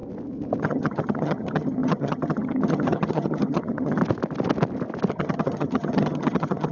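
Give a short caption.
Mountain bike rattling and clattering over a bumpy trail.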